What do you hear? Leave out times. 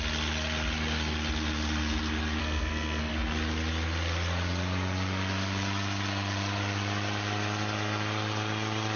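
Mahindra 265 tractor's three-cylinder diesel engine working hard, pulling a heavily loaded trolley hard enough to lift the front wheels.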